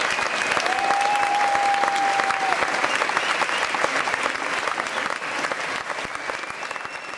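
Audience applauding, a dense clatter of many hands, with a few long steady high tones over it. It thins out and grows quieter near the end.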